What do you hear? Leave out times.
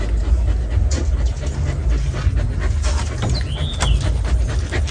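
Siberian husky panting, with light clicks and taps, likely its claws on the bamboo-slat floor.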